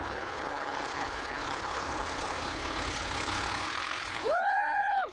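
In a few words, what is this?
truck engine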